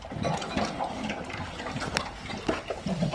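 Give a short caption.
Two English bulldogs eating their dinner from bowls: irregular chewing and licking with scattered sharp clicks.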